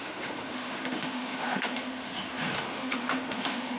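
Commodore C2N Datasette tape drive running as it records a program to cassette: a faint, steady hum with a few light clicks.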